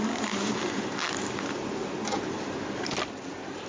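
A few short, sharp scraping clicks from handling a metal nail-stamping plate and a silicone stamper. The loudest comes about a second in, and a quick cluster of three comes near the end.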